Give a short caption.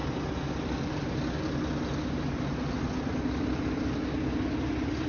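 Scania R-series V8 diesel truck engine idling steadily.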